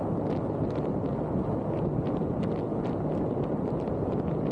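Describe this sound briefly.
Steady road and wind noise of a vehicle on the move, with scattered light ticks and clicks throughout.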